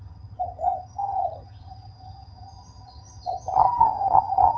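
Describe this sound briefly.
Zebra dove, a Bangkok-bred perkutut, cooing.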